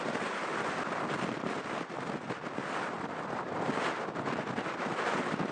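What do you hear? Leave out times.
Strong storm wind gusting against the microphone.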